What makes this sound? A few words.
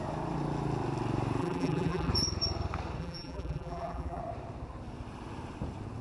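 vehicle engine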